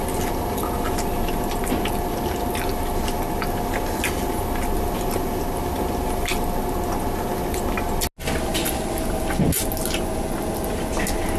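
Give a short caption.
A person chewing sticky, tendon-rich stewed beef off the bone: soft wet chewing and mouth sounds with scattered small clicks over a steady background hum.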